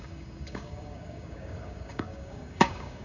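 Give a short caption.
Tennis rally.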